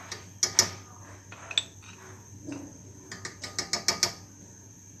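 A metal spoon clicking and scraping against a glass bowl as cornflour is scraped out into a pan of milk. There are a few separate sharp clicks, then a quick run of clicks about three to four seconds in.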